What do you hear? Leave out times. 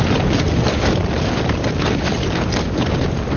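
Many horses galloping together: a dense low rumble of overlapping hoof strikes.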